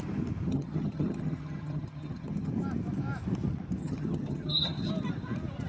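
Low rumble of wind buffeting the microphone, with faint voices of spectators and players, and a short high whistle blast about three-quarters of the way through, just before a kickoff.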